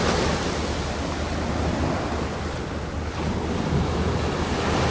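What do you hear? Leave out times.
Sea waves breaking and washing up a pebble beach, the surf swelling and fading.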